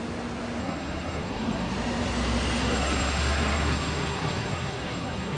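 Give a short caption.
Street traffic: a motor vehicle passes close by.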